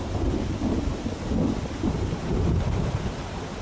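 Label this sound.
thunderstorm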